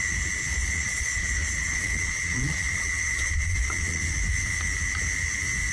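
Night insects, crickets, trilling in a steady, unbroken high drone, with a couple of faint clicks about three and a half and four and a half seconds in.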